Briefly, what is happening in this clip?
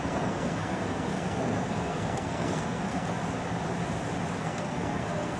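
Running noise inside the motor car of a 521 series electric multiple unit at speed: a steady rumble of wheels on rail.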